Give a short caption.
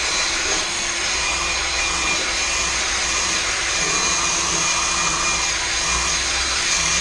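Cordless drill spinning a wire brush against a drill press's rusty chuck and spindle, scrubbing off the rust.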